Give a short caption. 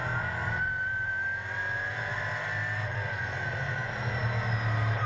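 Sportsman stock car's engine, heard from inside the car at racing speed. Its pitch climbs under throttle and sinks as the driver lifts.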